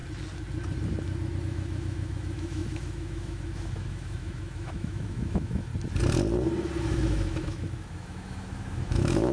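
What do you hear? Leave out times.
Toyota GT86's 2.0-litre flat-four boxer engine breathing through an HKS Legamax Premium exhaust and Tomei header, idling steadily.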